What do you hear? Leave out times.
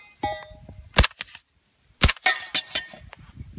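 Integrally suppressed Heckler & Koch MP5SD 9mm submachine gun firing, mostly single shots and short strings, each a sharp crack, some with a ringing metallic ping.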